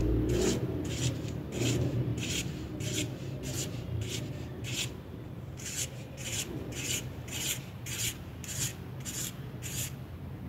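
Felt-tip marker scratching on paper in a quick run of short, faint strokes, nearly two a second, as small oval spots are drawn one after another. There is a short pause about halfway through.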